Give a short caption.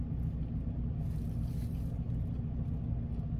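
Car engine idling, heard inside the closed cabin as a steady low rumble with a faint steady hum on top. A few faint clicks come through it.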